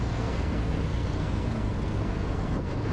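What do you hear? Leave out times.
Motor scooter engine running steadily, its pitch rising and falling with the throttle in stop-and-go riding. The engines of jeepneys and other traffic around it are mixed in.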